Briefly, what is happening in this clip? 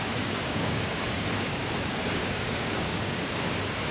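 A tall waterfall plunging into its pool: a steady, unbroken rush of falling water.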